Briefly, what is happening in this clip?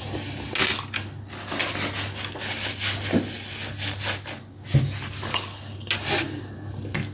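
Cutlery and dishes clinking now and then during a meal, with chewing and mouth sounds in between. The clinks are scattered and sharp, a few much louder than the rest, over a steady low hum.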